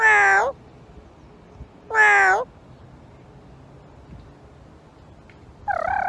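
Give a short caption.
Yellow-headed Amazon parrot calling.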